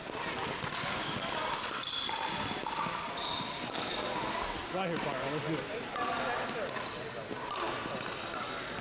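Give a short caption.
Pickleball paddles popping against the hard plastic ball, with the ball bouncing on the hardwood floor, as sharp knocks at irregular intervals. They come from several courts at once, mixed with players' voices in a reverberant gym.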